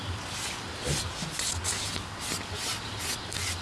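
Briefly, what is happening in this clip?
Light rubbing and handling noises with scattered small clicks and taps.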